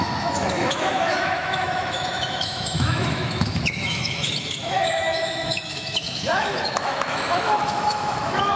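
Live court sound of a basketball game in a large indoor gym: sneakers squeaking on the hardwood floor, the ball bouncing, and players calling out to each other.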